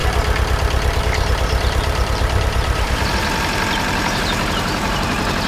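Old tractor's engine running steadily at low speed with a regular low throb, pulling a vegetable transplanter slowly along the row.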